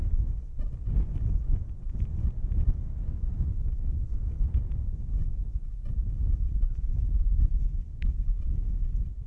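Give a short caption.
Wind buffeting the microphone in gusts: a low rumble that swells and drops unevenly.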